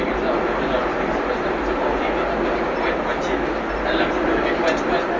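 Steady running rumble of a funicular railway car climbing a steep track, heard from inside the car, with voices underneath.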